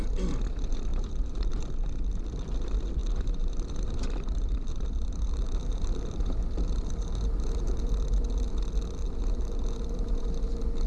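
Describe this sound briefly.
Vehicle cabin noise while driving a gravel road: a loud, steady low rumble of engine and tyres.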